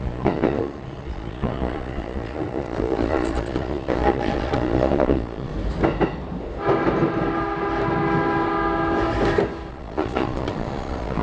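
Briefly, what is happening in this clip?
Saikyo Line electric commuter train running into a station.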